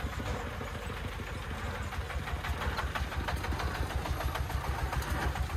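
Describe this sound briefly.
A công nông farm truck's diesel engine starts abruptly and runs with a fast, even chugging beat as the truck drives off.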